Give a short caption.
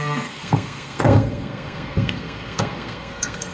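Metal knocks and clanks from a hand tool working a finger wheel along the steel shaft of a New Idea 323 corn picker's husking bed: several separate sharp knocks.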